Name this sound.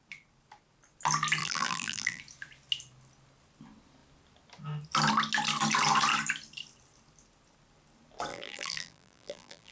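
pouring water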